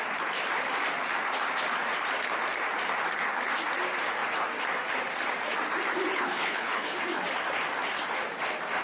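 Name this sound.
applause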